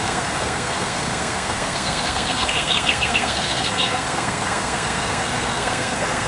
Les Vans, France - Birds, pneumatic-drill, cars and plane
France métropolitaine, European Union, 4 April